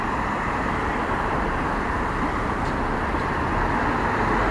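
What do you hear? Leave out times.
City street traffic: vehicles passing on the road in a steady wash of noise.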